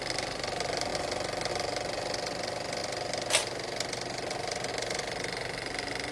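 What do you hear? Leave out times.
A small machine running with a steady, fast mechanical clatter and a faint steady hum.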